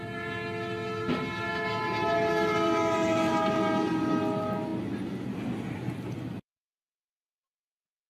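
Freight locomotive air horn blowing one long, loud chord as the train approaches and passes, the chord falling in pitch partway through. A single sharp knock comes about a second in, and the sound cuts off suddenly near the end.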